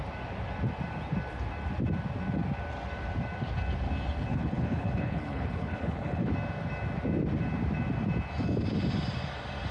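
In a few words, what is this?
freight train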